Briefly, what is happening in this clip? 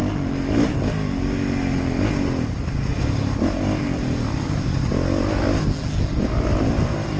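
Off-road racing motorcycle's engine revving up and down over and over as the rider works the throttle and gears along a rough dirt track.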